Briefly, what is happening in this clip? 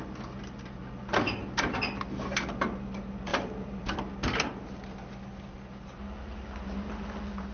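Metal clicks, clanks and rattles of boat-trailer hardware being worked: a hand winch cranked and the trailer tongue hooked up to a pickup.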